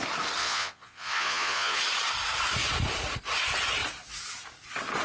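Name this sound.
plastic pipe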